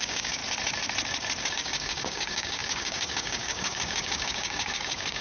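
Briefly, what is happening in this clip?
Homemade single-acting, one-piston 3.3 cc steam engine running fast, beating out a rapid, very even rhythm of strokes.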